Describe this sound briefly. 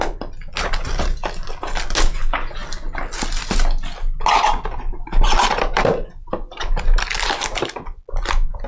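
Hands handling a cardboard Panini Mosaic basketball hobby box and tearing open its foil card packs: irregular crinkling and tearing of foil wrappers and cardboard.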